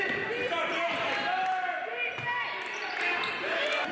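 A basketball dribbled on a hardwood gym floor during a game, with short high squeaks and voices of players and spectators, echoing in a large hall.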